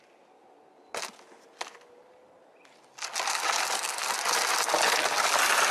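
A plastic Jet Sled loaded with ice-fishing gear being dragged by its rope over gritty asphalt: a loud, steady scraping rush that starts about halfway through. Before it, two sharp knocks.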